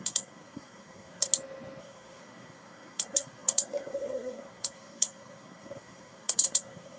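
Computer mouse clicking: about a dozen short, sharp clicks at irregular intervals, some in quick pairs and one quick run of three near the end, over a faint steady hum.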